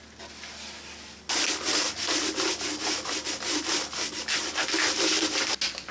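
Paintbrush rubbed back and forth over a freshly painted wooden panel in rapid, repeated strokes. The strokes start about one and a half seconds in and stop suddenly just before the end.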